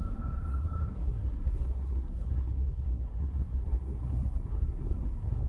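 Car engine and road noise heard inside a track car's caged cabin while it laps a wet circuit: a loud, steady low rumble. A thin, steady high whistle sounds for about the first second.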